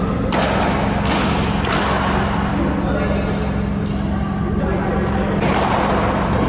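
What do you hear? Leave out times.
Badminton rally.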